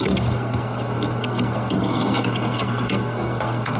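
Scattered light clicks and taps of small hand tools and metal parts being handled, over a steady low hum.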